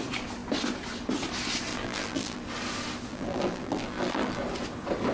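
Scattered clicks, light knocks and rustles of a person moving about and settling close to the microphone, over a faint steady hum.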